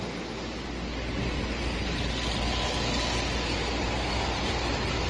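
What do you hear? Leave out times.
O gauge model passenger train rolling on three-rail tubular track.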